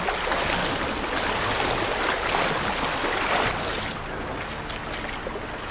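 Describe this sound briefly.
Fast, shallow river riffle rushing over rocks.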